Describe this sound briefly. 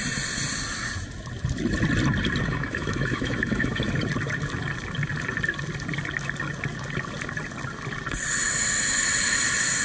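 Scuba regulator breathing heard from inside a GoPro's waterproof housing underwater.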